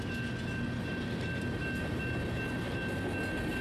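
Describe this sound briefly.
Union Pacific GE diesel locomotives pass with their engines running.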